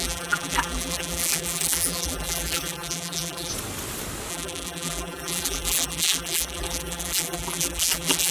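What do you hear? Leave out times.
Crisp, irregular cuts and crunches of a curved hand-held blade slicing through spring onion stalks and a raw carrot.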